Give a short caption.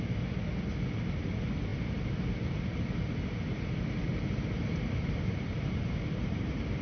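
Steady cabin noise of an Airbus A320 on its landing approach: jet engine hum and airflow rush heard inside the cabin from a seat beside the engine, with a faint steady whine high above it.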